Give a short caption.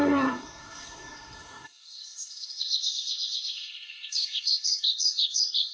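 Countryside soundscape of small songbirds singing in quick high trills.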